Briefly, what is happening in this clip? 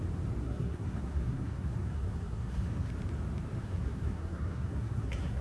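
Steady low background rumble.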